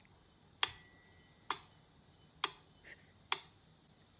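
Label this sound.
ticking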